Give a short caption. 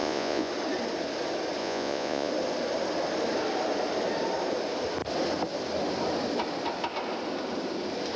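1913 Allis-Chalmers vertical triple-expansion steam pumping engine running, a steady, even noise of working machinery.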